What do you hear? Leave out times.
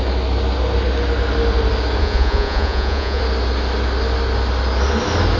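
Yarder engine running in the cab.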